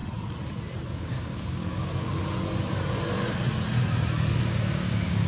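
Steady low mechanical rumble with a faint hum, holding even throughout.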